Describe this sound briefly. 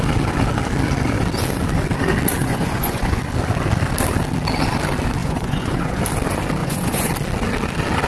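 Steady rumble of dense city traffic, car and motorcycle engines idling and creeping along, heard from inside a car.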